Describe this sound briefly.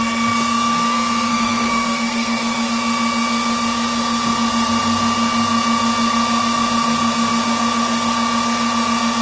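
Three Obelisk SC1 crypto-mining units and their power supplies powering up.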